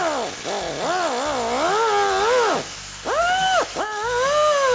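Cutoff wheel grinding into the steel head of a lower ball joint rivet. It gives a whine that sags and climbs in pitch again and again as it cuts, with a short break about three seconds in.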